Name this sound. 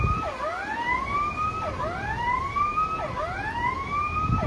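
siren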